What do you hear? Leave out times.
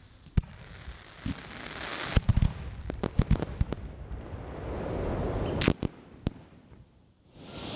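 Fireworks display firing.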